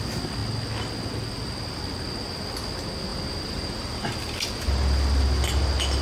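Insects droning steadily at a high pitch in summer foliage. A few sharp clicks come in the last two seconds.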